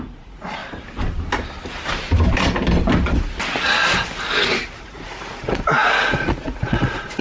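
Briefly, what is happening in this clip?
Rain pouring down outside an open school bus door, with splashing steps in rubber boots and scattered knocks as someone climbs up into the bus.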